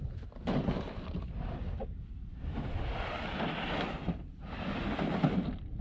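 Wind rumbling on the microphone, with a knock about a second in and rough scraping and handling noise as a plastic cooler of iced fish is lifted and loaded into a pickup truck bed.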